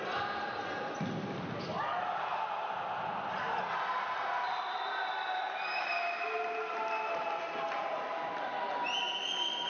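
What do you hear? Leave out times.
Futsal play in a sports hall: several players' voices shouting and calling out, echoing in the hall.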